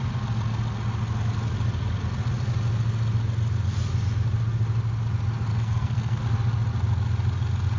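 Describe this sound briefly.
Diesel-electric freight locomotives, a GE ES44DC leading with three more units behind, running with a steady low rumble that grows gradually louder as they approach.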